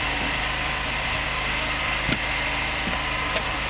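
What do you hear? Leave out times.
Old Volvo Viking army truck's diesel engine idling steadily, with a few light knocks over it.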